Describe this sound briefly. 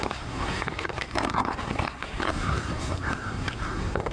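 Dry leaves and grass rustling and crackling underfoot as someone moves about on foot, with scattered light clicks at an irregular pace.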